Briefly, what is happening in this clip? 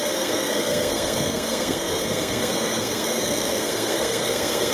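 Great Orme Tramway's cable-hauled tramcar climbing the line: a steady rushing noise that holds an even level as the car draws up and passes close.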